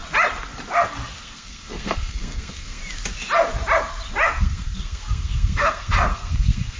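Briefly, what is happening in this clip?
Farm animals bleating in quick runs of short, high calls, again and again.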